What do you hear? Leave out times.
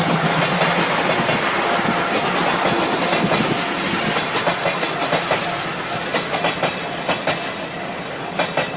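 C57 steam locomotive departing and passing close by.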